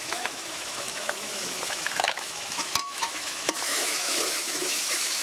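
Onion paste, spices and salt frying in oil in a metal karahi, sizzling steadily, with a metal spatula stirring and scraping against the pan in short clicks. The sizzle grows a little louder about two-thirds of the way through.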